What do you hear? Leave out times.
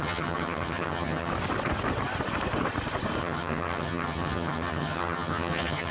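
A moving passenger train heard from inside the coach at an open window: a steady rumble and rattle of the wheels on the track, with many irregular clicks.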